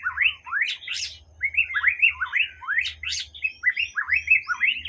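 White-rumped shama (murai batu) singing: a fast, unbroken run of whistled notes sweeping up and down, with a few sharp high clicks mixed in.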